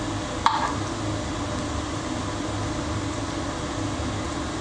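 Steady low background hum, with one short clink of a metal spoon against a ceramic baking dish about a second in.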